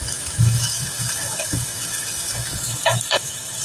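Mutton in water coming to a boil in an aluminium pot on a gas burner: faint bubbling and stirring with a metal ladle, and two quick knocks of the ladle against the pot near the end.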